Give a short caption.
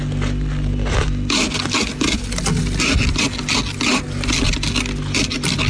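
Thick freezer frost being scraped off the freezer walls in quick, rough strokes.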